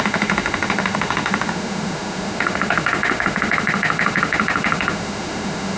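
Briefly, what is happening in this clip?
Keycool KC84 mechanical keyboard, fully tuned.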